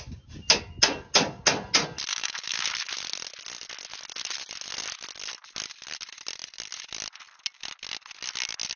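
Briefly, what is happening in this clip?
Panel-beating hammer striking a rusty steel radiator fan cowl against a hand-held dolly to straighten it.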